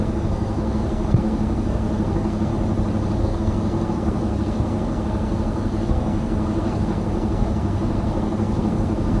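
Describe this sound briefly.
Steady low machine hum.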